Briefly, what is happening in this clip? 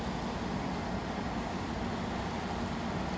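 Steady low drone of ferry engines under the rush of water wash and wind on the microphone.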